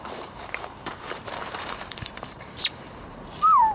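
Soft steps and scuffing on gravelly ground, with a few light clicks. Near the end comes a short whistle-like tone that falls in pitch, the loudest sound here.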